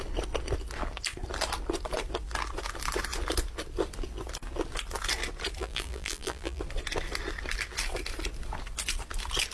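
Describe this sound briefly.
Close-miked peeling and eating of braised eggs: shell crackling and tearing as it is picked off, mixed with chewing and wet mouth sounds.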